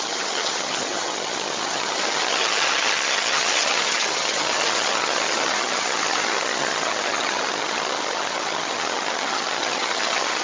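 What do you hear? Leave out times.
Small waves of surf washing up a sandy beach: a steady hiss of foam and water.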